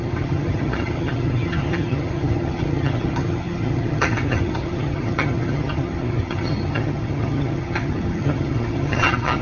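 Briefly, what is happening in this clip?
Scattered small metallic clicks and clinks of a gloved hand working at a 2020 Mazda CX-9's oil filter mount, preparing to fit the new oil filter.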